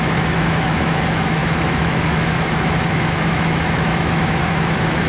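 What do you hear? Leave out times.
Steady cabin noise of a Boeing 777-300ER in cruise flight: a constant rush of airflow and drone from its GE90 engines, with a steady low hum.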